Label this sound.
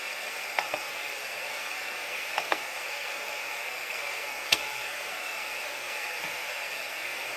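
3D printer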